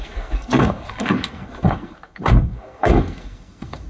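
Car doors being shut: a few lighter knocks and clicks, then two heavy slams about half a second apart past the middle.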